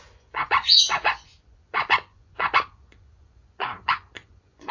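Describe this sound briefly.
Monk parakeet calling: a string of short chirps.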